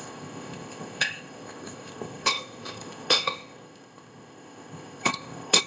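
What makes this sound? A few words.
cutlery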